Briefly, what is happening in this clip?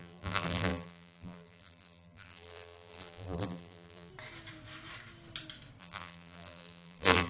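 Irregular clicks, knocks and rustles of handling.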